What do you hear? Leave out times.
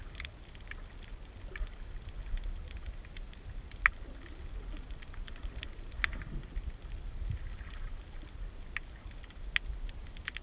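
Underwater ambience picked up by a submerged camera.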